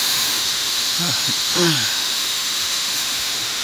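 Two short wordless vocal sounds from a man, falling in pitch, about a second and two seconds in, over a steady faint hiss.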